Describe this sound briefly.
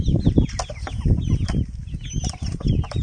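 A flock of country chickens clucking and calling as they feed, with many short overlapping calls.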